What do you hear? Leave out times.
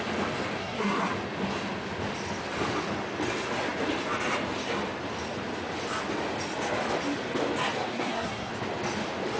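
Norfolk Southern coal train's hopper cars rolling steadily past: a continuous rumble with many sharp clicks at uneven intervals from the steel wheels running over the rail joints.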